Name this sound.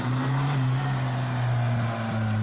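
car engine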